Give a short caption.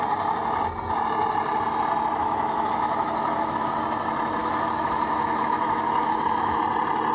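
Sound decoder in a Minerva O gauge Class 14 'Teddy Bear' diesel model playing a steady diesel engine running sound through the model's small speaker, its pitch wavering gently as the locomotive moves its train.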